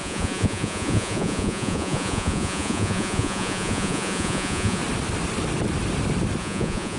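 Rough sea surf breaking and washing over black volcanic rocks, a steady rushing noise, with wind buffeting the microphone and adding a fluttering low rumble.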